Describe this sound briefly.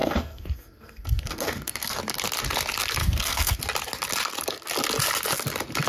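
Cardboard trading-card box being slit open and handled, with scraping, rubbing and light thuds.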